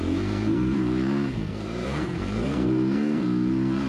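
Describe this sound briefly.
Suzuki motocross bike's engine heard from on the bike, revving up hard and dropping back again and again as it is ridden around a dirt track.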